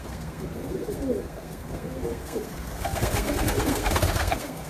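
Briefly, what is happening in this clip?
A flock of domestic pigeons cooing, many low, warbling coos overlapping without a break.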